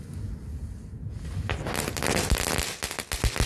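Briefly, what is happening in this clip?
Crackling ball firework (Comet Knatterball, a Category F1 ground item) going off.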